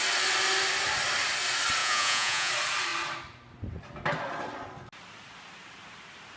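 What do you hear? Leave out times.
Skilsaw circular saw cutting through the aluminum outboard engine bracket, loud and steady.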